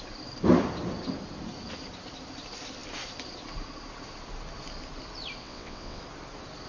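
Insects trilling steadily in a high, thin, unbroken tone. A brief louder sound comes under a second in, and two short falling chirps sound later on.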